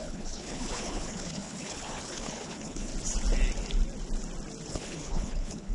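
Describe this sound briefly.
Small lake waves lapping on a pebble shore, faint and steady.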